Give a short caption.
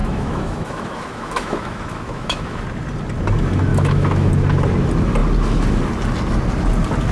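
Vehicle engine and road noise heard from inside the cab while driving slowly.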